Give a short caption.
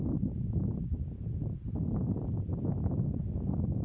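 Wind buffeting the microphone: a low, rumbling noise that swells and dips in gusts. In the later part, footsteps crunching over rough salt crust are mixed in.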